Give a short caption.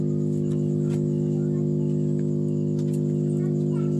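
A loud, steady low hum of several even tones, with a few faint clicks over it.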